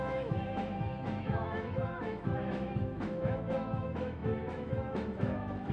neoscenes: Young Marines practicing for parade
Prescott, AZ, USA, 1 July 2011, 19:49